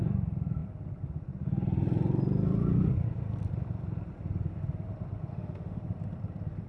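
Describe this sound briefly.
Motorcycle engine running while riding through town streets, heard from the bike.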